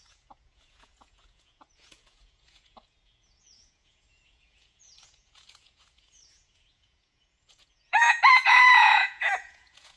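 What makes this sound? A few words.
rooster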